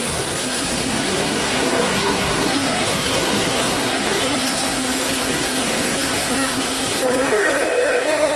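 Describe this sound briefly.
Inside the cab of steam locomotive Southern Pine Lumber Co. #28 under way: a steady hiss and rumble of steam and running gear.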